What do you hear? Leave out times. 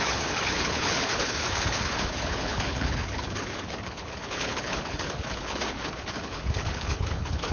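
Steady hiss of rain and wind from an approaching severe thunderstorm.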